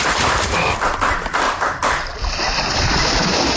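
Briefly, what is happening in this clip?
A bucket of water tipped over a seated man's head, the water gushing out and splashing over him and the table.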